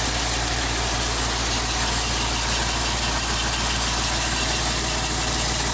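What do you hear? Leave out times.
Ford F-600 truck's 370 cubic-inch V8 with a four-barrel carburettor idling steadily.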